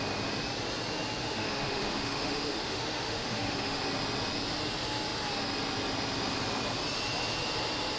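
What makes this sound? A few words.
vacuum cleaner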